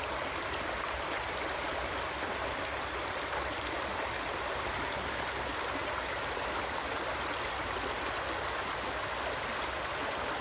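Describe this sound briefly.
Shallow stream running steadily over pebbles and stones where it enters a lake.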